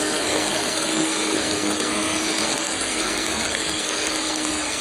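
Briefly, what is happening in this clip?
Model electric trains running on a layout's track: a steady whirring hiss of wheels on rail with a faint motor hum whose pitch drifts slightly.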